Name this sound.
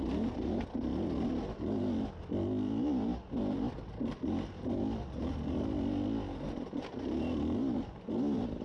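motorcycle engine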